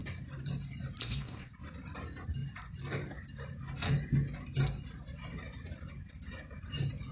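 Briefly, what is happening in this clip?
A cat toy with a small bell jingling and rattling in on-and-off bursts as a cat bats and chases it, with scattered soft knocks and thumps from the play.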